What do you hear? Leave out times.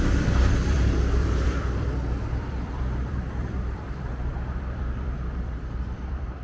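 Road traffic.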